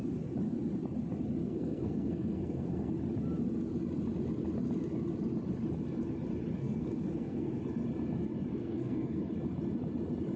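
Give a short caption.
Steady noise of a jet airliner's cabin in the climb after takeoff: engines and rushing air, loud and even throughout.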